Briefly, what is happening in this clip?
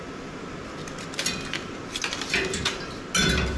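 Metal clicks and rattles of bicycle wheels being handled on a storage rack, coming in small clusters.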